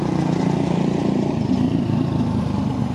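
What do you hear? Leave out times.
Motor vehicle engine running steadily.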